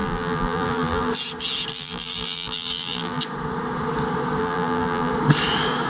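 Fishing reel whirring in a bright, finely pulsed burst of about two seconds while a big fish is played on a heavily bent rod, with a shorter, weaker burst near the end, over a steady low hum.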